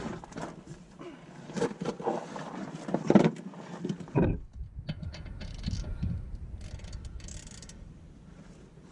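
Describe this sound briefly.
Hand ratchet with a 15 mm socket clicking in quick runs as it works the rusty sway bar bushing bracket bolts.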